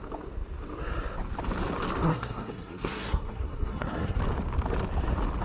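Wind rumbling on the microphone of a mountain biker's action camera, with a brief higher sound about two and a half seconds in.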